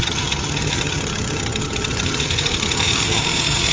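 Compressed air at about 40 PSI hissing steadily through an air chuck into the Schrader valve on a Baxter Performance oil filter adapter. The air is forcing the oil out of the filter housing back down to the oil pan.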